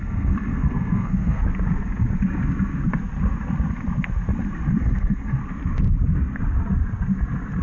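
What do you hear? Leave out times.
Underwater sound picked up by a camera in a waterproof housing: a muffled, uneven low rumble with a few faint clicks scattered through it.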